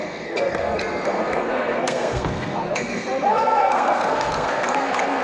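Badminton rally: several sharp racket hits on the shuttlecock, with spectators' voices and shouts in the hall and a louder shout or cheer about three and a half seconds in.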